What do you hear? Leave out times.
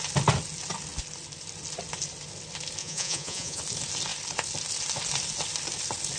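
Chopped onions and bay leaves sizzling in hot oil in a wok.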